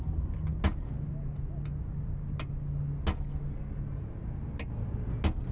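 Sharp metal-on-metal hammer blows, about seven at irregular intervals, on a rusty rear brake drum that has a puller fitted to its hub, knocking the stuck drum loose. A steady low hum runs underneath.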